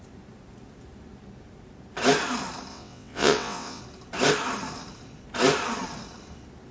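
Hamilton Beach 58184A countertop blender pulsed four times, about once a second. Each pulse starts sharply as the motor spins the blade through a thick milky mixture, then winds down and fades.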